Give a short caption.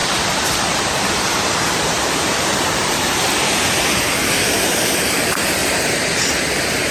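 Steady rush of flowing water.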